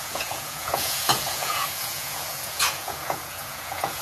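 Metal spatula stirring drumstick leaves in a pan over a steady sizzle, with about half a dozen short scrapes and taps against the pan.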